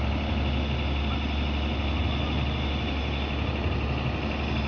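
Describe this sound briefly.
Heavy diesel truck engines of a concrete mixer truck and a boom concrete pump truck running steadily.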